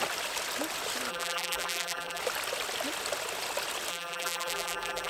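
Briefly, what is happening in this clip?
A small stream of snowmelt water running steadily over the ground: a continuous trickling rush.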